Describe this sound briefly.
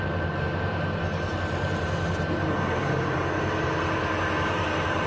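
Metal lathe running with a steady geared whine and hum while a large twist drill in the tailstock bores into a metal bar turning in the chuck.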